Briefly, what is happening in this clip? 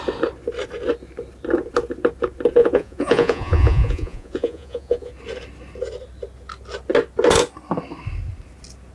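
Small clicks, taps and scrapes of a screwdriver and screws working on a Weller desoldering handpiece as it is screwed back together. There are a few sharper knocks.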